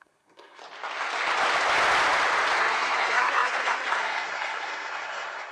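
Audience applause at the end of a speech: a few scattered claps, then a full round of clapping that swells about half a second in, holds, and slowly dies away near the end.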